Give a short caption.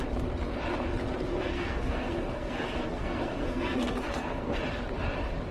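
Mountain bike riding along a dirt trail: a steady rumble of tyres and riding noise, with frequent rattles and knocks as the bike goes over bumps.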